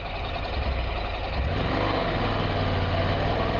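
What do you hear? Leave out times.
Honda NC700X's parallel-twin engine pulling away from a stop.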